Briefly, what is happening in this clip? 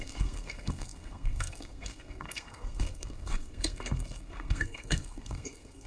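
Close-miked wet eating sounds: fingers squishing rice together with duck curry gravy on a steel plate, and chewing with many small wet clicks and smacks.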